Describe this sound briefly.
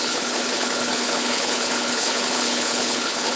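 2010 BMW R1200RT motorcycle's boxer-twin engine idling steadily.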